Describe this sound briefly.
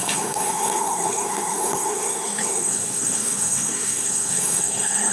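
Rainforest insects droning in a steady high-pitched whine.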